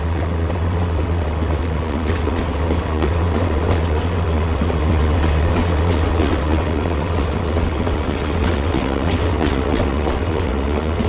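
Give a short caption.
Diesel train passing: a steady low engine drone with wheels clattering over the rail joints.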